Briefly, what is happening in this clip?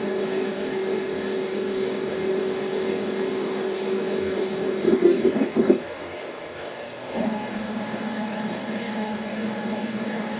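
Stepper motors of a Dyna Myte 2800 CNC mill driving its axes during homing, the machine moving on its own for the first time.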